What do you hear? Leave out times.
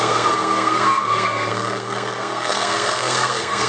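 A car's engine held at high revs in a burnout, its spinning rear tyres squealing against the pavement.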